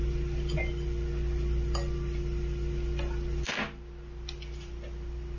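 A metal fork clinks lightly against a cut-glass bowl a few times while stirring crumb topping, then lands with one sharp clack on the countertop about three and a half seconds in. A steady low hum runs underneath.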